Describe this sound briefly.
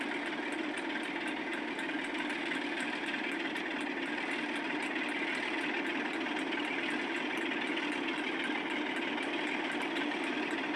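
Diesel locomotive engine running steadily.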